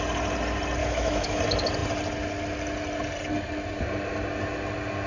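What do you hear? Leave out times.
Small milling machine running steadily with a reamer in its chuck, reaming the shaft holes through the top and bottom lugs of a model steam engine's base frame, with a few brief clicks from the cut.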